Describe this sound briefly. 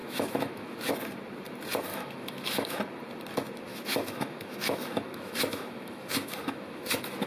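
Kitchen knife slicing turkey meat on a wooden cutting board.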